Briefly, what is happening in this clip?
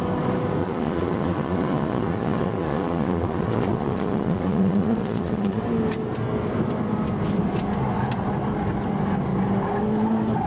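Ferrari 458 Speciale's naturally aspirated flat-plane V8, heard from inside the cabin. It sits at a low idle behind three short high beeps.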